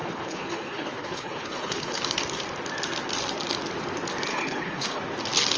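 Steady room background noise, a continuous hiss and hum, with scattered faint clicks and one slightly louder click near the end.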